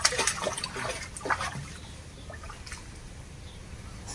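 A dog wading through shallow muddy ditch water, splashing. There are several short sharp splashes in the first second and a half, then a faint steady trickle of water.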